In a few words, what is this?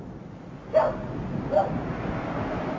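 dog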